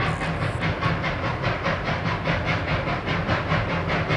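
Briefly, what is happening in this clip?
Victorian Railways NA class 2-6-2T narrow-gauge steam locomotive working hard, its exhaust beating in a quick, even rhythm with steam hiss, growing steadily louder.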